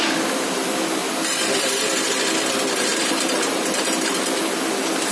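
Passenger train coaches running slowly over the rails: a steady mechanical hum with rattling and wheel clatter, turning hissier with many quick ticks about one and a half seconds in.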